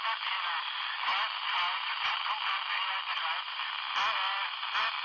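Open-squelch FM static from a handheld transceiver's speaker tuned to the SO-50 satellite downlink: a steady, thin hiss with faint wavering traces of weak signals in it and a few short clicks.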